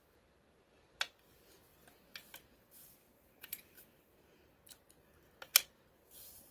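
Scattered light metallic clicks and clinks of an open-end wrench being fitted onto and worked against the oil line fitting of a Ford 8N tractor, with the sharpest click about five and a half seconds in.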